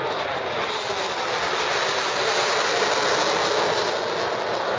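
Jet roar of a Blue Angels F/A-18 Hornet's twin turbofans as the jet passes overhead, growing louder toward the middle with its pitch sliding slowly downward.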